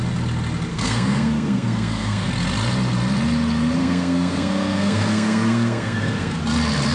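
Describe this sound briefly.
Turbocharged Jeep Cherokee XJ engine running at a steady speed.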